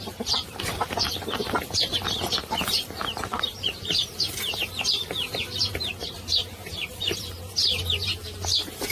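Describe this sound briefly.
Eurasian tree sparrow caught in a wire-mesh trap, chirping over and over in short high notes.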